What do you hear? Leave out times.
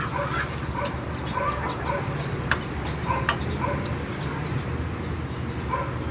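Domestic poultry calling in the background: many short, scattered calls over a steady low hum.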